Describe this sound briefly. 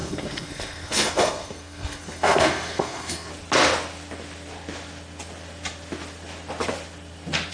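Workout timer beeping a start countdown.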